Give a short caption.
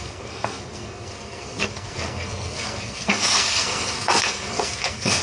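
Low wind rumble.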